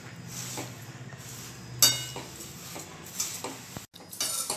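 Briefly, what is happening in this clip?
Metal spatula scraping and clinking against a metal kadhai while thin poha flakes are tossed and mixed into the cooled tempering.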